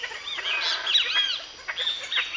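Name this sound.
macaws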